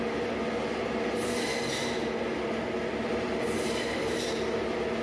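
Electric meat-processing machine running in a butcher's room: a steady drone, with a harsher grinding surge twice, as meat is worked through it.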